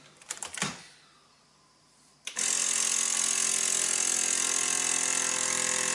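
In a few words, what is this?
vacuum sealer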